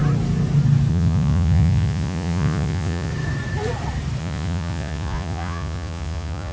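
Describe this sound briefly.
City street traffic: vehicle engines running steadily in the road.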